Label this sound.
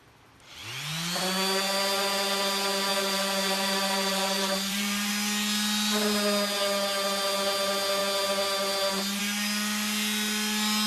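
orbital sander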